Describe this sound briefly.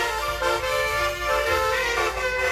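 Bus basuri telolet horn, a multi-trumpet roof-mounted air horn, playing a tune of shifting horn tones without a break.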